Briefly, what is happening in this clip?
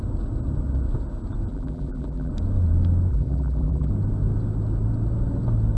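BMW M240i's turbocharged 3.0-litre inline-six heard from inside the cabin over a steady road rumble, driving a slalom course.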